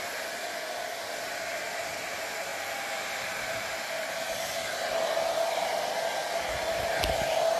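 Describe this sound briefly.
Hair dryer running steadily, blowing on a Pomeranian puppy's damp fur after a bath: a steady rush of air with a whine.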